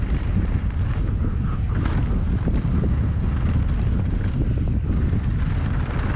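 Wind buffeting the microphone as a downhill mountain bike rides fast down a dirt jump trail. Steady low rumble, with scattered clicks and knocks from the bike and the trail.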